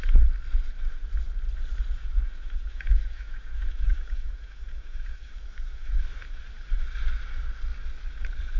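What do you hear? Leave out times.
Wind buffeting a helmet-mounted camera's microphone as a mountain bike is ridden fast over a wet, muddy trail, with a steady rushing hiss from the ride. A few sharp knocks come from the bike jolting over the rough ground.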